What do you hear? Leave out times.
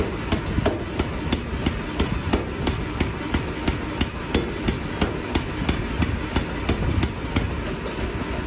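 Power hammer pounding a red-hot steel bar in forming dies: a rapid, even beat of heavy blows.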